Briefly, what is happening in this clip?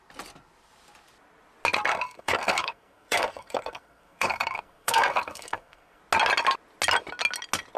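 Thin wooden boards being chopped into kindling.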